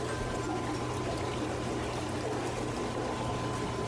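Air stones bubbling steadily in a goldfish stock tank, a continuous churning of water at the surface, with a steady low hum underneath.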